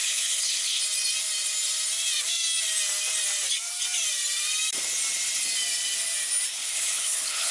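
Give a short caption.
Makita angle grinder spinning a wire wheel brush against rusted sheet steel: a steady motor whine over a harsh hissing scrape as the wire strips rust and paint, the whine wavering slightly in pitch as the brush is pressed on and eased off.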